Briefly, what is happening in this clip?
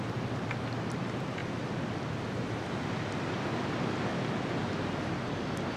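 Beer-battered halibut deep-frying in a pot of hot peanut oil: a steady sizzle.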